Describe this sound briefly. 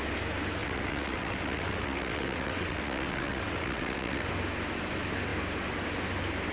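Aquarium pump running: a steady low mains hum with a constant hiss over it.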